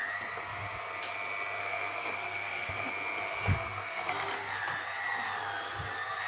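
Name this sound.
hand mixer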